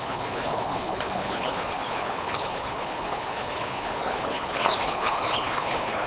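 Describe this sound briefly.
Small birds giving scattered short, high chirps and twitters over a steady outdoor background hum.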